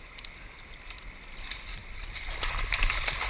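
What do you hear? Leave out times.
Shallow river water running over a gravel bed.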